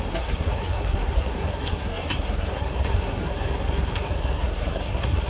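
Steady low background rumble with a few scattered faint clicks as a nut is hand-tightened on the joint of a metal adjustable dog-bowl stand.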